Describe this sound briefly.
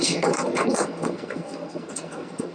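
Small Phillips screwdriver turning out the screws of an iMac's aluminium memory access door.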